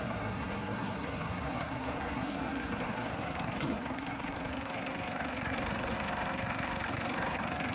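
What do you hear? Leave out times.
Toyota 1KZ-TE 3.0-litre four-cylinder turbo diesel idling steadily.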